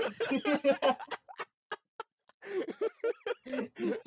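Two young men laughing hard over a video call, in quick choppy pulses, breaking off for about a second midway with only a few small clicks before laughing again.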